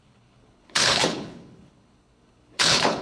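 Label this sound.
airsoft rifle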